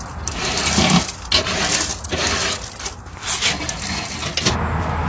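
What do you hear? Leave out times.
Grill brush scrubbing the metal cooking grate of a charcoal smoker.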